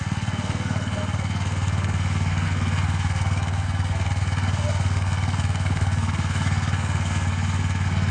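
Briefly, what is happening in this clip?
Small Wheel Horse garden tractor's engine running steadily as the tractor drives along, a low even hum with no change in speed.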